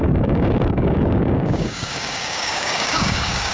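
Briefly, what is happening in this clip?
Small electric motor and gears of a radio-controlled scale truck whirring as it drives through mud.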